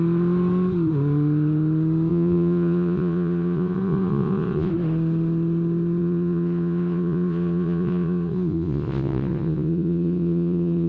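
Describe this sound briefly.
1978 Honda CB550's inline-four engine under way, rising in pitch through several gear changes, each marked by a sudden drop.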